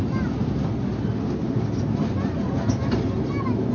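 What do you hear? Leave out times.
Small open-carriage amusement-park train running, heard from inside a carriage: a steady low rumble with a few sharp clicks and knocks.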